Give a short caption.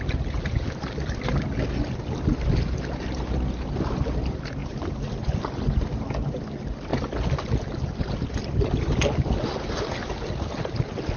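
Wind buffeting the microphone over lapping lake water: a steady, gusty rushing noise with a low rumble.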